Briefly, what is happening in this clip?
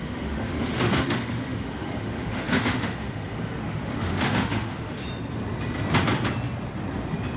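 Double-stack container well cars of a Union Pacific freight train rolling past close by.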